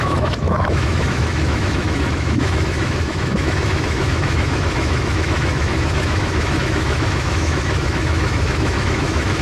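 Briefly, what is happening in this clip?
Automatic bowling pinsetter machinery running with a steady low hum, setting a fresh rack of pins.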